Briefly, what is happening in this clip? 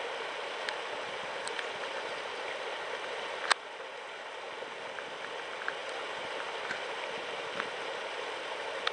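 Water gushing from a pipe outlet into a pond, a steady splashing rush of churning water, with a few sharp clicks scattered through it.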